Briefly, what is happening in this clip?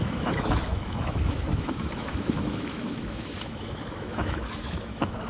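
Wind buffeting the microphone over water rushing and splashing around a surfski being paddled on the open sea, in uneven gusts and splashes.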